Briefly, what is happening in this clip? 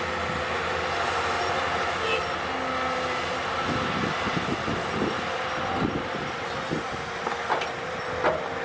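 Caterpillar 320D hydraulic excavator running under load as it digs earth and rock, with a steady engine drone and held tones.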